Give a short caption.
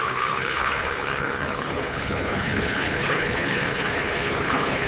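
Honda CG 150 Titan's single-cylinder four-stroke engine running through a straight-through exhaust pipe, heard from the bike while riding.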